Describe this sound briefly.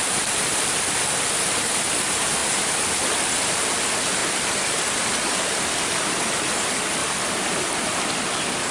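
Small mountain waterfall running with a steady rushing noise, its flow low in the dry season.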